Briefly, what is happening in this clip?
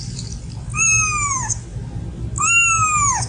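Young kitten mewing.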